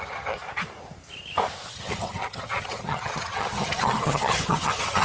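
Two Rottweilers panting as they play with a long dry stick in grass, their mouths and feet rustling the grass and the stick scraping and clicking. The rustling and clicking grow busier and louder from about halfway.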